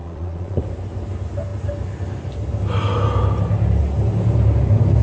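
A man blowing out a long breath through rounded lips about two and a half seconds in, his heavy breathing a reaction to the burn of an extremely hot sauce. A low rumble builds up underneath and grows louder toward the end.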